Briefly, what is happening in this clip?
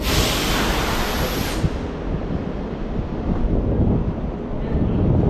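Compressed air venting from a stationary passenger train's pneumatic system.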